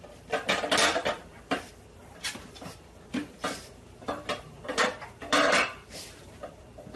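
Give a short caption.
Cans and jars clinking and knocking together on a corner cabinet's lazy Susan shelf as a pug pushes its head in among them and shifts them about.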